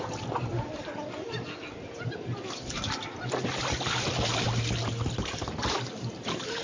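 Water splashing and trickling in a shallow inflatable pool as children move about in it, with small children's voices now and then.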